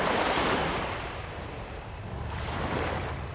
Jinning Township, Kinmen County - the waves
Sound of the waves
Zoom H2n MS+XY